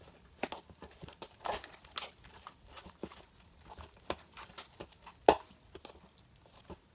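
Metal fork tapping and scraping against a plastic mixing bowl while mashing cream cheese into shredded cheddar: irregular light clicks, the loudest about five and a half seconds in.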